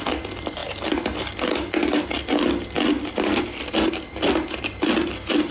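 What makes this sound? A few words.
ice chewing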